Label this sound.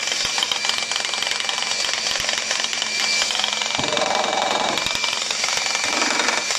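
polisher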